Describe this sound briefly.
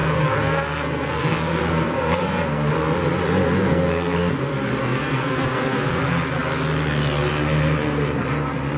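A pack of winged outlaw karts racing on a dirt oval, several small engines running hard together. The sound swells and fades a little as the field circles.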